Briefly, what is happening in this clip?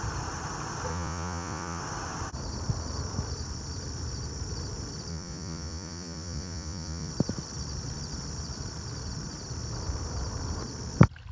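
Steady chorus of insects.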